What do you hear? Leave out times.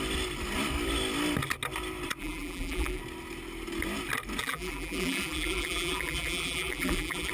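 Dirt bike engine running at low, wavering revs while riding rough singletrack, with frequent sharp knocks and rattles as the bike goes over the rutted trail.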